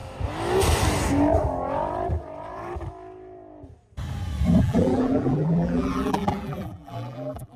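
Nissan R35 GT-R's twin-turbo V6 revving hard as the car drifts through deep snow. After a sudden cut about three and a half seconds in, the engine revs climb steeply again, then rise and fall with short breaks near the end.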